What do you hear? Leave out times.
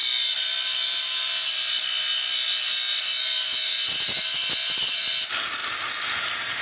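Electric angle grinder running continuously with a steady high whine as its disc grinds rust off a steel sheet.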